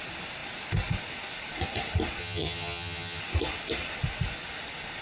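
Scattered clicks of a computer mouse and keyboard, about a dozen, some in quick pairs, as bones in a 3D scene are selected, rotated and moved.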